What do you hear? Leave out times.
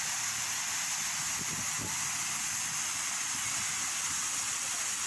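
Many fountain jets spraying and splashing into a large stone basin, with water falling from the tiers: a steady hiss of falling water with a low rumble underneath.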